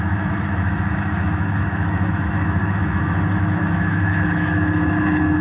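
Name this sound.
grinding machine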